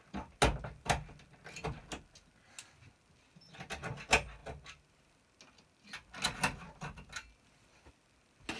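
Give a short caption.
Irregular clicks, knocks and rattles of a fire alarm control panel's cover being handled and fitted back on, with a few sharper knocks spread through.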